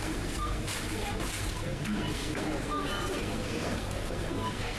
Walk through a busy supermarket.
MixPre 6 II with 2 x MKH 8020s